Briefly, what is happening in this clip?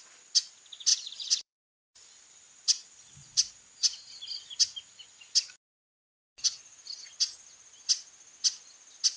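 Female chestnut-capped blackbird calling.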